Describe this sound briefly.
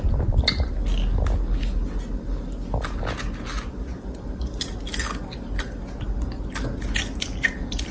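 A young child chewing cereal flakes and blueberries with small crunches, while her fingers make light clicks and taps picking food from a plastic plate.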